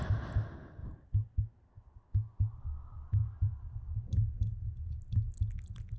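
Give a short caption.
Close-microphone ASMR sounds.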